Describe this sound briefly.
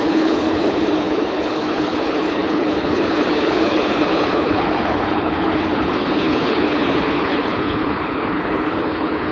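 Beechcraft King Air twin-turboprop engines running as the aircraft rolls along the runway.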